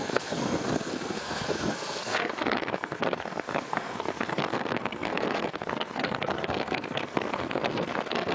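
Passenger train running at speed, heard at an open carriage window: a constant rush of wind on the microphone with the rattle and clatter of the carriage on the track. The high hiss drops away about two and a half seconds in.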